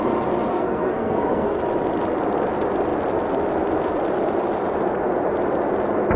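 Steady, dense rushing noise with no clear pitch. Near the end it cuts abruptly to a deeper rumble.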